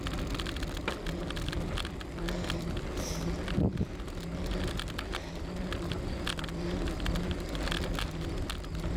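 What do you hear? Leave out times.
Bicycle being ridden up a steep hill on a rough paved country road.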